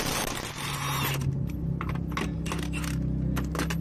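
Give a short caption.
Milwaukee cordless impact wrench hammering 19 mm lug nuts off a truck wheel.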